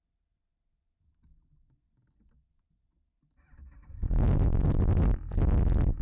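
Wind blasting across the microphone of a moving camera. A faint low rumble gives way about four seconds in to loud, clipping wind noise, which drops out briefly twice.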